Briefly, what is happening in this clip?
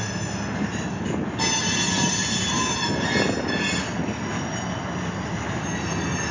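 Loaded steel-train freight cars rolling past on the curve of a wye, their wheels squealing in several shifting high tones over a steady rumble. The sound eases gradually as the train moves on.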